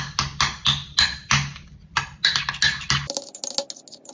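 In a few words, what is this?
spoon and bowl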